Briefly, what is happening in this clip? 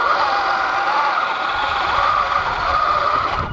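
Two 775 brushed DC motors driving a 3D-printed RC tank's gearboxes and tracks under load in deep snow: a steady high whine over a wavering mechanical hum.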